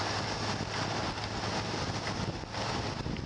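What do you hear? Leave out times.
Wind buffeting the microphone of a moving motorbike, over the steady hum of its engine.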